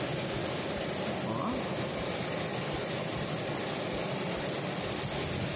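Steady rushing of a waterfall and stream, an even unbroken noise.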